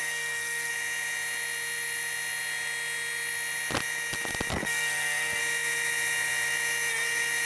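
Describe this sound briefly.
Industrial lockstitch sewing machine running steadily with a high whine while stitching tulle.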